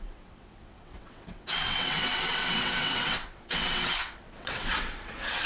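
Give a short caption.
Cordless DeWalt drill with a half-inch Forstner bit boring holes into a hardwood stair tread.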